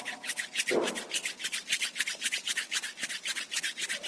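Hands rubbing palm against palm briskly, a quick even swishing of about seven strokes a second, warming the palms.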